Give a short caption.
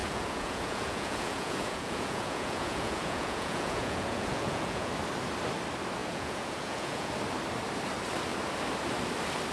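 Sea surf surging and breaking against rocky cliffs and boulders, a steady rush of churning water.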